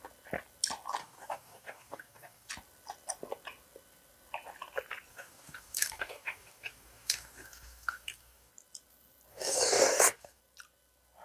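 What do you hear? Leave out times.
Close-miked eating of spicy cold noodles.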